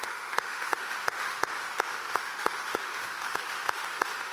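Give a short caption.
A congregation applauding.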